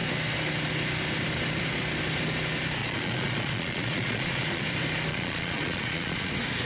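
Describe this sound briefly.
Buell motorcycle engine running steadily under way on a winding road, its pitch shifting a little now and then, mixed with a steady rush of wind and road noise on the external microphone.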